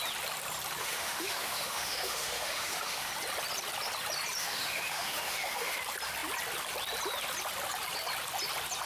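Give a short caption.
Running water trickling and gurgling steadily, with many small bubbling sounds and no pauses.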